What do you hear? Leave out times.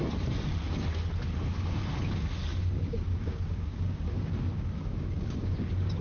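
Wind buffeting the microphone over the wash of the sea around a small fishing boat.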